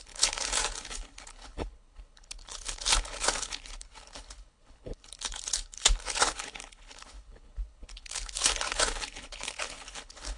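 Foil trading-card pack wrappers being torn open and crinkled by hand, in four bursts of crackling with short pauses between.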